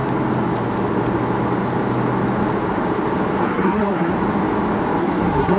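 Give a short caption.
Audi S8's 5.2-litre V10 running steadily at about 1,500 rpm at a light cruise, heard from inside the cabin as a low, even engine hum over road noise. The engine is still cold.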